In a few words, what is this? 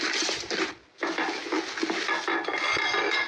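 slime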